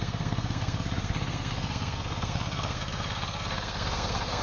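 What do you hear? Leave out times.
Power tiller's single-cylinder diesel engine running steadily under load as it drives a rotavator through wet paddy mud.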